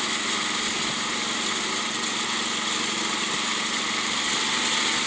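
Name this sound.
tractor engine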